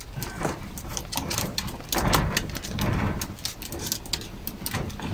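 Prague Ratter puppies eating dry kibble from a bowl: an irregular run of small crunches and clicks, busiest midway.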